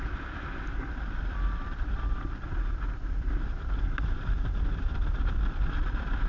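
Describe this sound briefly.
Airflow buffeting the camera microphone during a paraglider flight: a steady, gusting wind rumble with a hiss that swells and fades.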